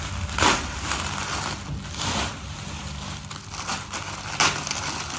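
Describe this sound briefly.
Clear plastic garment bag crinkling and rustling as it is handled, in irregular bursts.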